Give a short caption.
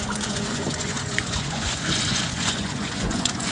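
Wort poured from a plastic jug onto aluminium foil laid over the mash in a stainless brewing kettle, splashing and trickling: the first runnings being recirculated over the grain bed to clear them.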